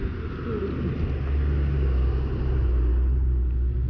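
Steady low rumble of wind buffeting the microphone of an action camera on a mountain bike descending a road at about 30 km/h, growing stronger about one and a half seconds in.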